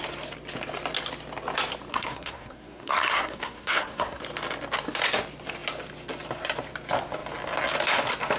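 Plastic blister pack being worked open by hand: a run of irregular clicks, crackles and crinkles, with longer rustling bursts about three seconds in and again near the end.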